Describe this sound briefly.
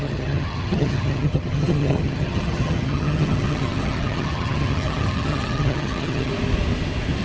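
A freight train hauled by a Siemens Vectron class 193 electric locomotive passing, its wheels and wagons rumbling over the rails.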